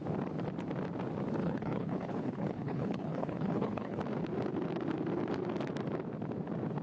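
Loud wind rushing over the microphone of a phone carried while skiing downhill, with many short clicks and scrapes running through it.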